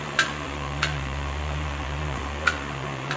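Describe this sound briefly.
Steady sizzling of chopped meat frying on a large round steel griddle pan.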